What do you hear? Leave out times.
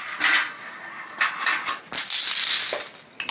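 A Rube Goldberg chain reaction running.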